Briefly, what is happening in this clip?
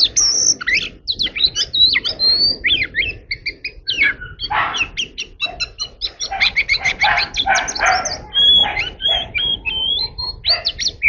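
Oriental magpie-robin singing: a long, varied run of clear whistles and quick chirps, broken by harsher scratchy notes and a few short pauses.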